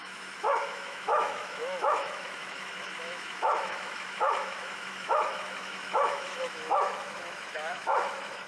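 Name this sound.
dog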